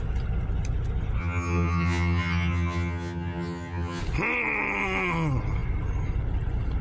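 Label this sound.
human groan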